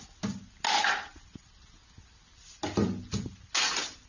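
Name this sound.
bottles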